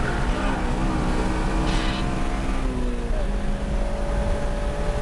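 Honda Civic Si's K20Z3 four-cylinder engine heard from inside the cabin while lapping, its note shifting up and down with the throttle, over a constant road and wind rumble. A steady whine holds from about halfway through.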